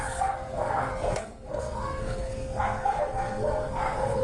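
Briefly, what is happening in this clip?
A dog barking off and on, with voices in the background and a steady hum underneath.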